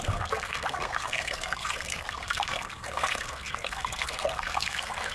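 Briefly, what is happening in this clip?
Underwater water noise: a steady fizzing, crackling trickle of water and bubbles, with a few low thumps.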